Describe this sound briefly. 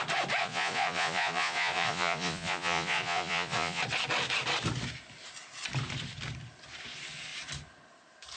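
Scraping and rubbing of materials being handled.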